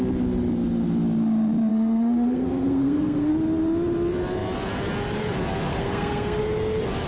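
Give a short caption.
Kawasaki ZX-10R inline-four racing engine heard from onboard.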